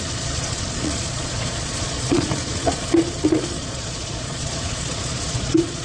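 Chicken and onions frying in a pot with a steady sizzle, while a wooden spatula scrapes and knocks ground chili paste out of a plastic container. There are four sharp knocks close together about two and a half seconds in and one more near the end.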